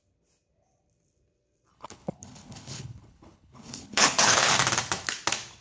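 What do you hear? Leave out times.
Brown packing tape pulled off its roll in a series of short ripping pulls to seal a cardboard box, with quiet gaps between them.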